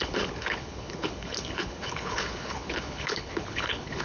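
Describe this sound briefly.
A person biting and chewing chicken wings close to the microphone: quiet.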